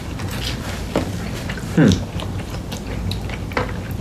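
Close-up mouth sounds of people biting and chewing food: soft wet smacks and small clicks, with a short falling hum from a voice about two seconds in.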